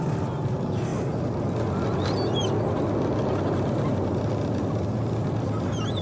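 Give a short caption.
Steady, loud rumble of a running vehicle engine mixed with wind-like noise.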